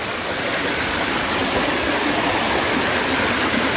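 Small rocky creek running, a steady rush of water.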